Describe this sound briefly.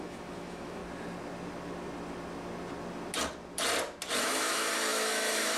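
Cordless drill boring through the sheet-metal base pan of a window air conditioner to enlarge a drain hole.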